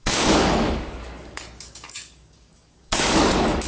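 Two rifle shots from a scoped rifle, about three seconds apart, each followed by a long echo off the surrounding walls. A few light metallic clinks come between them.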